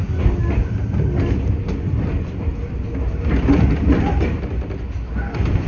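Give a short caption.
Iyo Railway 3000 series electric train running along the track, heard from inside the car: a steady low rumble with wheel clicks over the rail joints.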